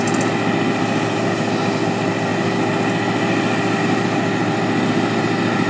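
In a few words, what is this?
crane engine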